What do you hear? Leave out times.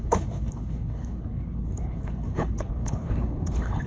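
A corgi puppy lapping and splashing at water in a small plastic tub.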